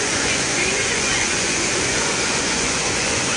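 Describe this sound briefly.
Steady rush of water-play fountains spraying and splashing.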